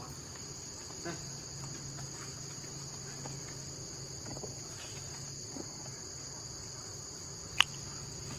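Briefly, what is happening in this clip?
Steady high-pitched drone of forest insects, running without a break.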